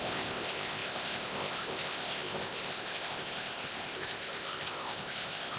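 Waterfall rushing steadily, an even roar of falling water.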